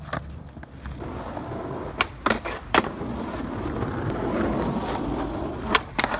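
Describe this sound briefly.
Skateboard wheels rolling on concrete and asphalt, broken again and again by sharp clacks of tail pops, landings and the board striking ledges.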